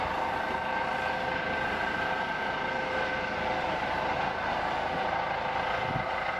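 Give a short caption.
A vehicle engine running steadily: a constant drone with a steady whine on top.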